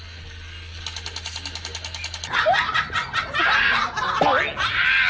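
A battery-powered crawling toy soldier hums, then fires a rapid rattling burst of about ten clicks a second. After a sudden change, a dog vocalizes in gliding cries mixed with laughter.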